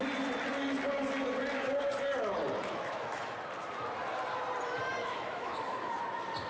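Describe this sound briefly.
Arena sound of a basketball game in progress: crowd voices throughout, with a basketball dribbling on the hardwood court.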